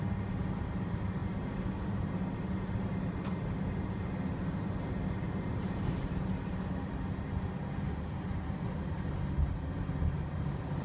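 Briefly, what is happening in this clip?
Inside a 2014 Gillig Advantage transit bus, the engine and running gear give a steady low drone, with a faint high whine above it at times.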